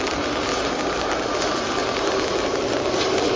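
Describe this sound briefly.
Airbus A330 twin-engine jet airliner landing: steady jet engine noise with a faint whine in it as the aircraft comes in low and onto a wet runway.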